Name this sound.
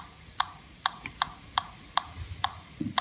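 metal detector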